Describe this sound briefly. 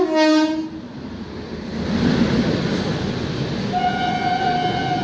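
Passing express train's locomotive horn blowing as the train runs through the station.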